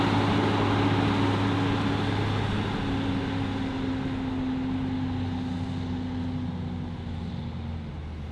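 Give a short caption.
Farm tractor's diesel engine running.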